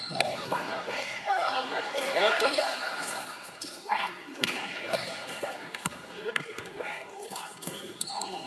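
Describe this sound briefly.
Several people talking and calling out over one another in a large room, with a basketball bouncing now and then.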